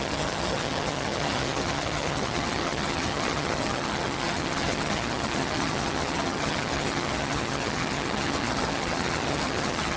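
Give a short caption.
Waterfall pouring steadily into its pool, heard close as a loud, even rush of falling water.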